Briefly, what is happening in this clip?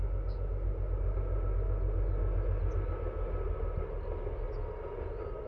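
ČD class 740 diesel locomotive hauling a wagon, its engine running with a steady low drone and higher tones above it, growing louder as it approaches. Birds chirp faintly in the background.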